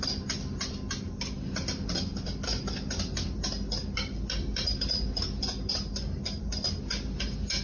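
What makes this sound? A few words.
mixing bowl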